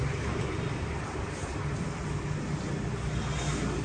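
Steady low background hum, with no distinct events.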